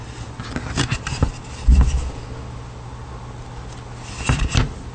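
Handling noises from needle felting a wool cat face: small clicks and rubbing as fingers and a felting needle work wool fibres in, a dull thump about two seconds in, and two sharp clicks close together near the end, over a low steady hum.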